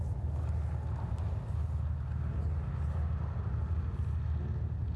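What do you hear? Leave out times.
Steady low rumbling drone.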